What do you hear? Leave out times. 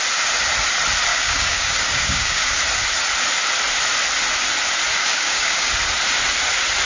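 Waimoku Falls, a tall waterfall plunging into a rocky pool: steady rushing, splashing water.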